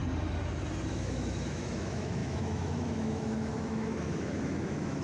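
Street traffic: a steady, loud rumble of a vehicle engine running close by, its hum shifting in pitch about one and a half seconds in, over the hiss of traffic.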